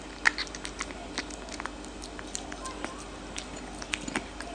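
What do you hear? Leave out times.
A tabby kitten eating wet cat food from a plate: loud, irregular wet chewing and smacking, with sharper bites now and then.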